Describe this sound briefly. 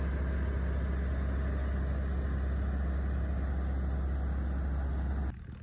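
Engine of a moored river dredge barge running steadily: a loud, deep, even drone.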